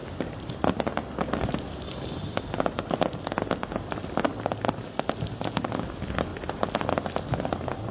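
Fireworks going off in a dense, irregular barrage of many sharp bangs and crackles in quick succession, over a steady low rumble.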